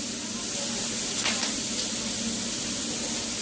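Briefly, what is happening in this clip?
Pork slices sizzling on a tabletop grill: a steady hiss, with a few sharp clicks of utensils.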